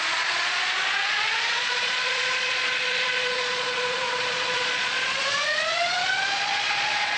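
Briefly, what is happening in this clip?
Jet airliner's turbofan engines spooling up over a loud rush of engine noise. The whine rises and holds steady.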